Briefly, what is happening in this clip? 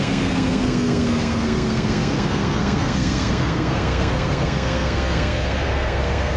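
2010 Yamaha YZF-R1's crossplane-crank inline-four, breathing through a Yoshimura slip-on muffler, heard from the rider's seat under heavy wind noise on the microphone. The engine note rises and falls several times as the throttle is opened and closed through the bends.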